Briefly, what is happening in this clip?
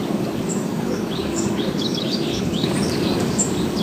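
Small birds chirping in the background, many short high calls scattered throughout, faint.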